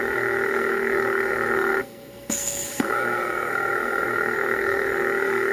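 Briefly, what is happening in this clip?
Small air pump of a Lunix LX3 compression hand massager running with a faint steady hum.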